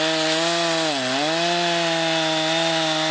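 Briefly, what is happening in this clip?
Husqvarna 357 XP two-stroke chainsaw revving up and down in short bursts as it cuts branches off a felled tree.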